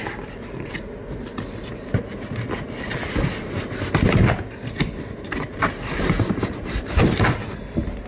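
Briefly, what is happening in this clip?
Cardboard boxes and their flaps being handled and pulled open: irregular scrapes, rustles and knocks.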